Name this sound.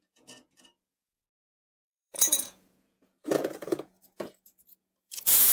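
compressed air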